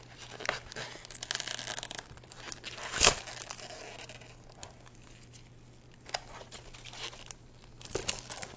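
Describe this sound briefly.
Paper fast-food wrappers and bags being handled and unwrapped, with many small crackles throughout.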